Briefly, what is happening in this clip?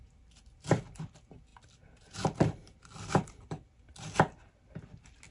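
Chef's knife dicing a red bell pepper on a wooden cutting board.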